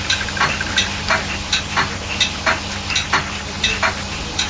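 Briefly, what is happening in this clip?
Ross Yoke low-temperature Stirling engine running very slowly.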